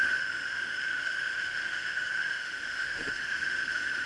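Enduro motorcycle's single-cylinder engine running steadily as the bike rides along a dirt track, with a steady high-pitched whine over it.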